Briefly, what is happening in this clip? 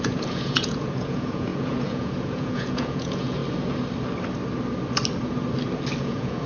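A person chewing a mouthful of food with mouth closed: soft, wet mouth sounds and a few scattered sharp clicks over a steady low hum.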